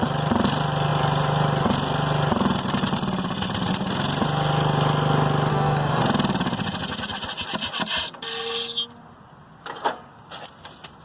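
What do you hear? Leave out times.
Short hisses of starter fluid sprayed into the intake of a Husqvarna riding mower's engine.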